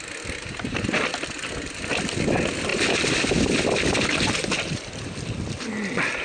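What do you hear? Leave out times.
Footsteps and rustling through grass as someone walks along a rough path, coming in uneven strokes.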